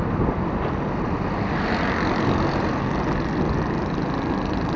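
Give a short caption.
Steady road, engine and wind noise from riding a motorcycle through city traffic.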